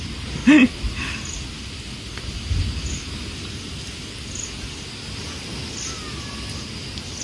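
Insects trilling steadily in the background, with a faint high chirp repeating about every second and a half. A brief voice sound about half a second in is the loudest moment.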